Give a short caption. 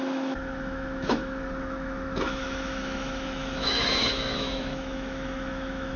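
Woodworking shop machinery running in a series of short clips.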